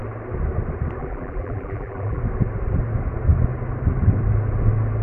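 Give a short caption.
Steady background noise with a low hum.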